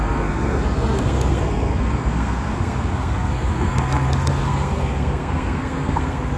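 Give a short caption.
Road traffic passing.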